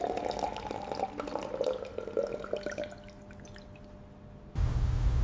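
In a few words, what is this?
pouring liquid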